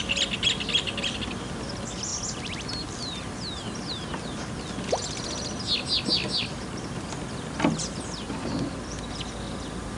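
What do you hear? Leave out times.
Wild birds calling: scattered short chirps and quick falling whistles.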